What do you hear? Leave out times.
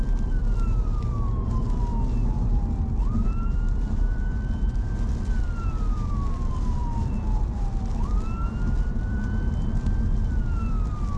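Emergency response car's siren heard from inside the cabin.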